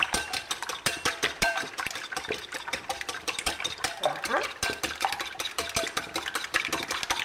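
Wire whisk beating three raw eggs in a glass bowl: rapid, continuous clicking of the metal wires against the glass.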